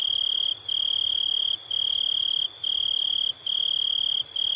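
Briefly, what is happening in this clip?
Crickets chirping.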